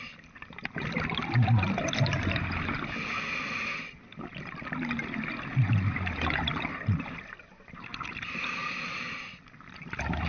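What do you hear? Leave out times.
Scuba diver breathing through a regulator underwater: a hiss on each inhale.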